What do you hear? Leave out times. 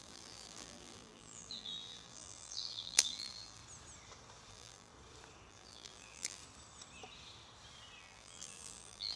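A knife working on a skinned rabbit on a wooden chopping stump gives a few sharp clicks.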